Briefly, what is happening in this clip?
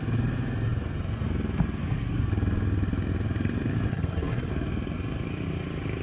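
Suzuki KingQuad 750 ATV's single-cylinder engine running steadily under throttle while riding, swelling and easing a little as the throttle changes.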